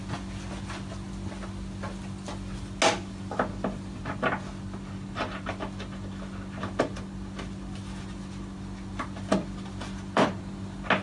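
Irregular metallic clicks and knocks of a 13 mm wrench being fitted and worked on a bolt deep in a car's engine bay, with two louder knocks, one about two and a half seconds in and one near the end. A steady low hum runs underneath.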